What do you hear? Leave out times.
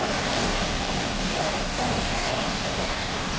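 Steady road and engine noise inside the cab of a semi-truck day cab cruising on the highway.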